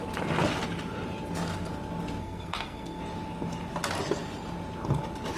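A few light knocks and clicks from tools and starter parts being handled on a wooden workbench, over a steady faint hum.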